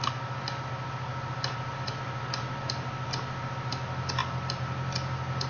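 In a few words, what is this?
computer mouse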